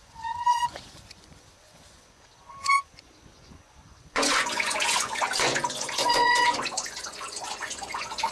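Wooden well windlass and chain giving a few short squeaks as the crank turns. Then, from about four seconds in, a sudden loud splashing and sloshing as the bucket drops into the well water and fills, with one more squeak partway through.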